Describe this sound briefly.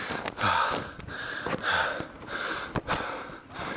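A man panting hard from uphill exertion.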